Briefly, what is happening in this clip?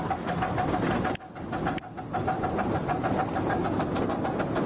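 Cagney miniature train's engine running steadily with a rapid, even pulse and a steady hum, heard from the passenger car.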